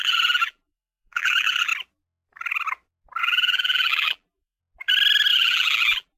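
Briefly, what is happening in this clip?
Raccoon chittering.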